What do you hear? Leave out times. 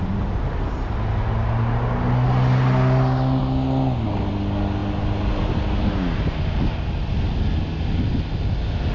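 Steady wind and road noise from a moving car, with wind buffeting the microphone.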